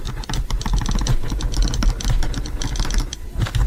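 Stylus tapping and scratching on a drawing tablet as words are handwritten: a fast, irregular run of faint clicks and ticks.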